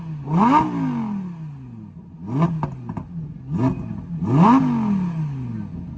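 Lamborghini engine revved in about five quick blips, each a sharp rise in pitch followed by a slower fall, the strongest about a second in and near five seconds. A few sharp cracks come around the middle.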